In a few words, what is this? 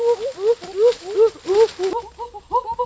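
animal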